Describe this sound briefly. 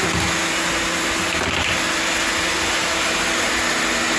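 Several robot vacuum cleaners running with a steady motor hum.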